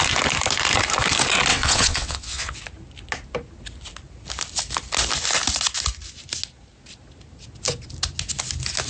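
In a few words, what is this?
plastic packaging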